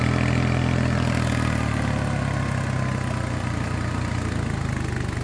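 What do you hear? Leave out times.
Farm tractor's diesel engine running steadily under load as it plows a flooded paddy field, its note shifting in pitch a couple of times.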